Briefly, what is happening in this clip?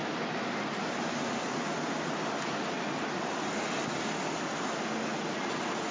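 Indoor rowing machine's fan flywheel whooshing steadily.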